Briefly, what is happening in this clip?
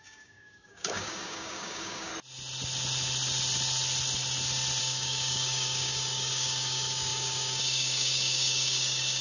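Metalworking on a steel workpiece.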